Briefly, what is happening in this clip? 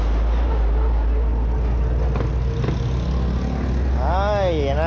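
Motorcycle and tricycle traffic in a busy street.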